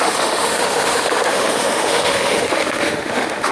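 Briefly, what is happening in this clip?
Plastic toy trucks rolling over rough concrete, towed in a line by a small radio-controlled pickup: a steady rattling hiss from the wheels.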